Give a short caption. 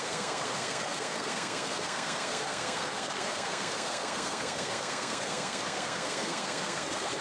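Small waterfall pouring into a shallow, rocky stream: a steady rush of falling and flowing water.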